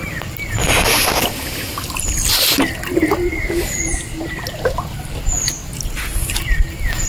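Birds calling: short, high, falling chirps repeating about once a second, with a wavering whistled call joining in after a couple of seconds. Two brief rustling noises stand out, about half a second in and about two and a half seconds in.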